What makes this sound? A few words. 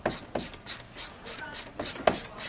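hand tool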